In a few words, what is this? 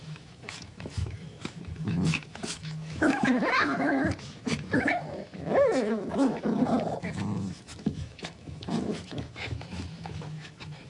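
dog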